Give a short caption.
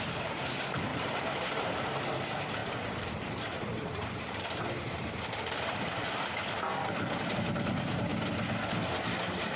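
Large belt-driven drum wood crusher running and shredding scrap timber: a continuous loud grinding din with occasional sharp cracks as pieces break, over a wheel loader's diesel engine running.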